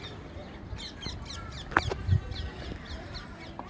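Small birds chirping over and over in short downward chirps, with a sharp clink of a steel feeding bowl about one and a half seconds in, followed by a low thump, as langurs eat from the bowl.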